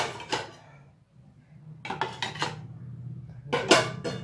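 Small stainless-steel baking bowls clanking as they are lifted and set down on a steel plate: a few scattered metal knocks, the loudest about four seconds in.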